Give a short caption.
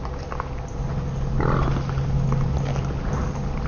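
Feral hogs grunting faintly.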